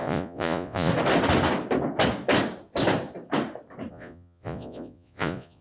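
Irregular knocks and thuds on corrugated metal roof sheeting as a solar panel is pressed down flat onto it, some ringing briefly. They come thick in the first three seconds and grow sparser after.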